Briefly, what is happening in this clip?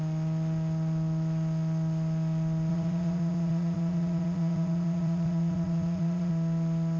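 Motor and propeller of a small aircraft running at a steady pitch, a constant hum with overtones.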